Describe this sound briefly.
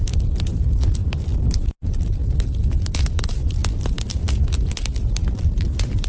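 Wood fire crackling in a fireplace: dense, irregular pops and snaps over a low rumble.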